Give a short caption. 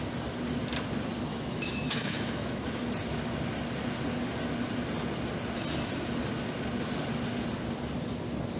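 Hypro vertical boring and turning mill with its large worktable turning: a steady mechanical rumble and hum. Brief metallic squeals and clinks come a few times.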